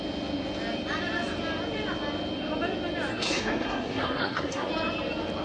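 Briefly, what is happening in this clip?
Inside an MRT train carriage at a station: a steady hum of the train's running equipment, with passengers talking in the background and a few short clicks.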